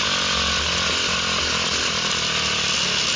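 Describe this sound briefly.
Briggs & Stratton LO206 single-cylinder four-stroke kart engine, heard close from a camera on the kart.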